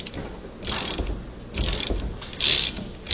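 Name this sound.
ratchet wrench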